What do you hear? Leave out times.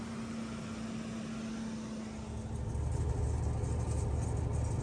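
Heavy diesel truck engines running close by.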